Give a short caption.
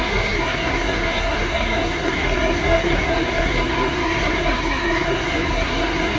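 Wood lathe running steadily at about 2,000 RPM, a steady motor hum with several high whining tones, while a cloth loaded with diamond polishing paste is held against the spinning pen blank.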